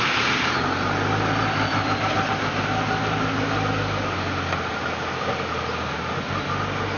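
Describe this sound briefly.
JCB 2DX backhoe loader's diesel engine running under load.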